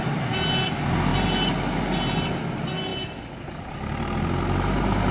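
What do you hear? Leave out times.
JCB 3DX backhoe loader's diesel engine running as it works the front bucket, its sound rising and falling.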